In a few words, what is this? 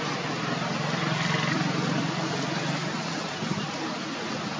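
vehicle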